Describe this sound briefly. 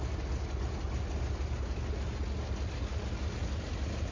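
Vought F4U Corsair's Pratt & Whitney R-2800 radial engine running at low power while the plane taxis, a steady low rumble with propeller noise.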